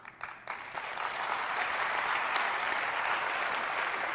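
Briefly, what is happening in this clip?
Audience applauding.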